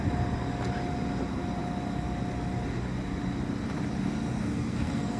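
Steady low vehicle engine rumble with a faint steady hum in it; the hum drops out about halfway through and returns near the end.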